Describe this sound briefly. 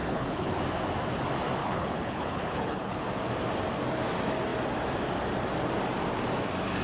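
Hino city bus's engine running close by as it pulls away from the stop and gathers speed, over steady road traffic.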